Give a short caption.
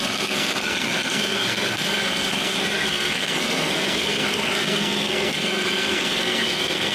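DoAll C4100A automatic horizontal band saw running through its cutting cycle on metal tube, a steady machine noise with a constant high whine.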